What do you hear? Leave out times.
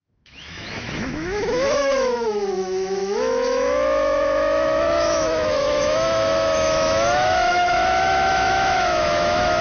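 Immersion Vortex FPV quadcopter's brushless motors and 5040 propellers, heard through the onboard camera.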